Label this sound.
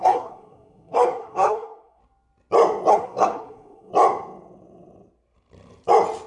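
dog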